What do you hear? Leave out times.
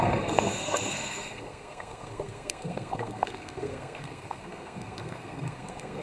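Scuba diver breathing underwater through a regulator.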